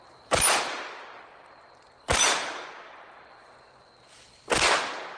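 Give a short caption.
CZ Scorpion EVO 3 9mm carbine firing single, deliberately paced shots.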